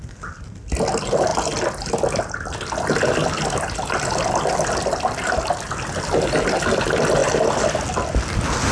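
Water poured from a plastic cup over an orchid mounted on a stick, running through its roots and moss and splashing into a plastic tub below, starting about half a second in. The plant is being soaked thoroughly, all over.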